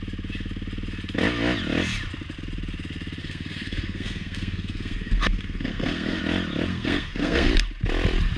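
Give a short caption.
Honda CRF four-stroke dirt bike engine heard from on board, revving up and down repeatedly as the bike is ridden.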